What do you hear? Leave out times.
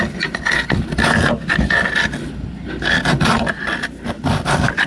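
Hand file rasping back and forth in uneven strokes on a metal nut, filing down a raised spot and burred edges so a wrench will fit it.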